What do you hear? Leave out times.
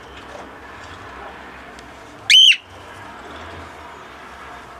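Cockatiel calling.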